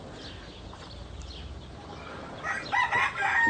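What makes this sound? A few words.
animal call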